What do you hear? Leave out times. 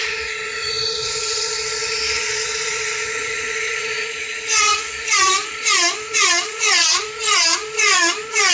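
Multibor Mini nail drill's handpiece motor starts and runs with a steady whine.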